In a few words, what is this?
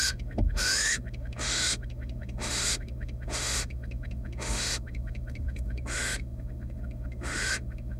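barn owl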